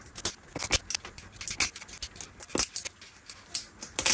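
Flush cutters snipping and snapping 3D-printed plastic support material off a printed part: an irregular string of sharp clicks and snaps, a few louder cracks among many small ones.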